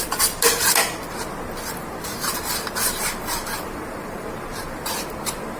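Steel spoon scraping and clinking against a square metal baking tin while spreading sauce across its bottom: two sharp clinks about a second in, then fainter scrapes and light taps.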